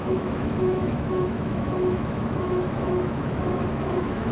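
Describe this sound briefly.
VMZ-5298.01 Avangard trolleybus heard from inside the cabin while under way.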